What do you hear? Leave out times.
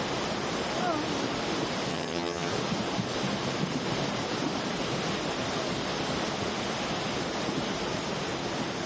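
Loud, steady rush of a muddy flash-flood torrent pouring down a steep, stepped street.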